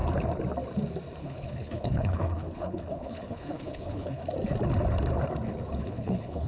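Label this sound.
scuba bubbles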